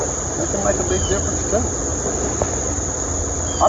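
Insects trilling steadily at one high, unchanging pitch, over a faint low hum.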